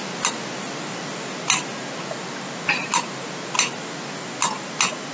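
About eight short, sharp clicks at uneven intervals, made while drawing lines on a computer whiteboard, over a faint steady hiss.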